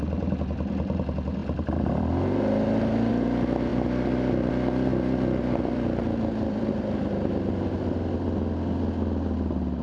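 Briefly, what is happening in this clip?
1971 Triumph Bonneville T120R's 650 cc parallel-twin engine being kick-started.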